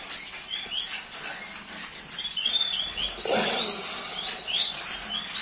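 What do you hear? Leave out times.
Canary nestlings peeping from the nest: many short, high, rapid chirps, faint throughout. A few soft knocks from handling the chick come in between.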